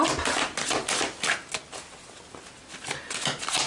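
A deck of tarot cards being shuffled by hand: a run of quick, irregular card clicks and slaps, a lull of about a second, then more shuffling near the end.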